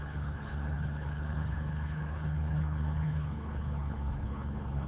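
Off-road vehicle's engine running low and steady as it creeps down a steep dirt track in low gear, a hum with a slight wavering about four seconds in.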